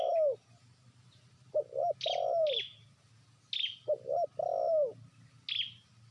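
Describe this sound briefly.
Spotted dove (terkukur) cooing, a lure call.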